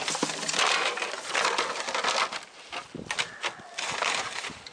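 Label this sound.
footsteps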